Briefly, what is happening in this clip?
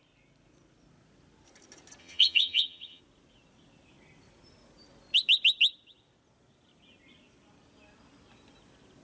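Red-whiskered bulbul calling in a cage.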